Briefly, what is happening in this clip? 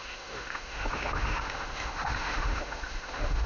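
A hooked fish splashing and thrashing at the surface while a landing net is dipped under it and lifted.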